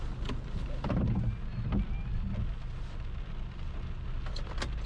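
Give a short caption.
Car cabin noise from a dash-mounted camera: a steady low rumble from the moving car with a few scattered knocks and clicks.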